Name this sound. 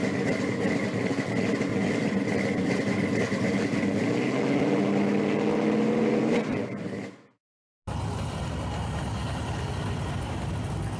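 car engine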